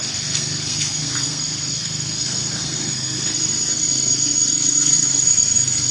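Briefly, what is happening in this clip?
Steady high-pitched insect chorus with a thin whining tone held on top, over a low steady hum.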